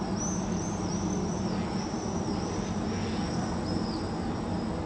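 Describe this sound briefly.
F450 quadcopter's motors and propellers buzzing steadily as it hovers, under a thin steady high insect-like whine.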